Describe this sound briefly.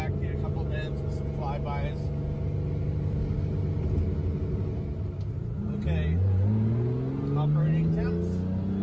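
Ferrari 365 GTC/4's V12 engine heard from inside the cabin on the move.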